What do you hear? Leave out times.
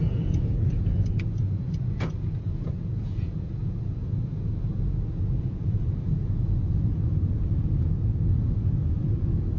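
Car interior road noise while driving slowly.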